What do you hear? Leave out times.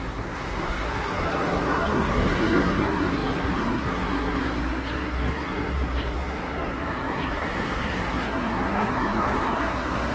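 Street traffic.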